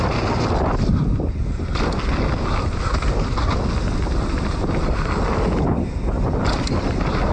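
Wind buffeting an action camera's microphone as a mountain bike rolls fast over a muddy dirt trail, a steady rumble with tyre noise and a few short knocks from bumps.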